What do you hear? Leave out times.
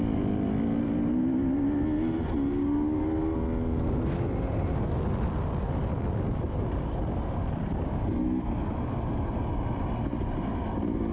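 Husqvarna TE300i single-cylinder two-stroke dirt bike engine running hard on a trail, its pitch climbing as the throttle is opened, holding steady in stretches and falling away between.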